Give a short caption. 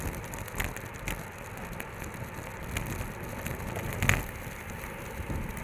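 Road bicycles riding in a race bunch, heard from a handlebar-mounted camera: a steady rush of wind buffeting on the microphone and tyres on asphalt, with a few sharp clicks and rattles.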